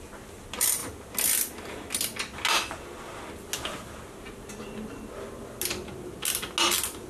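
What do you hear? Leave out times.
Irregular metallic clicks, clanks and knocks from handling steel tooling on a milling machine table: a dividing head being clamped down with a wrench and tilted upright by hand, and a tool holder fitted into the spindle.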